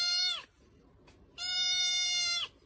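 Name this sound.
cat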